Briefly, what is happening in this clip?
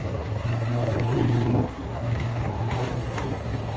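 Quad (ATV) engine running under throttle while the machine drives across rough grass.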